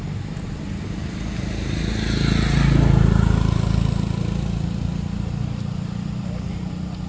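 A motor vehicle passing by, growing louder to its peak about two and a half seconds in and then slowly fading, over a steady low hum.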